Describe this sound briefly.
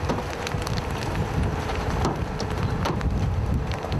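Hail and rain pelting the storm-chase van: scattered sharp knocks of hailstones on the body and windows over a steady hiss of rain.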